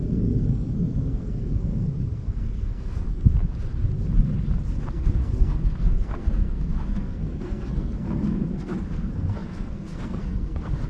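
Footsteps of someone walking at an easy pace, sounding as short steps about twice a second, clearer in the second half, over a steady low rumble.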